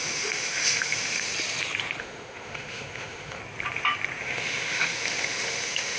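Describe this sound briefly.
Potato rings frying in hot ghee in a pan: a steady sizzle with scattered sharp crackles and clicks.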